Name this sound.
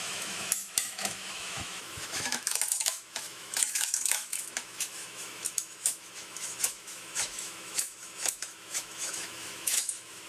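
spatula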